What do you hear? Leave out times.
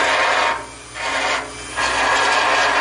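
Power belt file (narrow belt sander) grinding paint and primer off a steel frame rail down to bare metal for plug welds.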